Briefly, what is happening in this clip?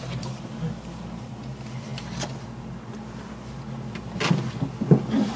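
Aerial tramway gondola cabin running along its cable, heard from inside: a steady low hum.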